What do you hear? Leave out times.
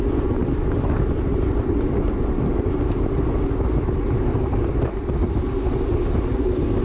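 Wind rushing steadily and loudly over the microphone of a camera carried on a bicycle ridden at race speed.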